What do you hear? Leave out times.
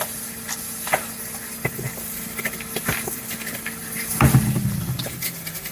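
Light taps, clicks and scrapes of small hand tools handled at a workbench.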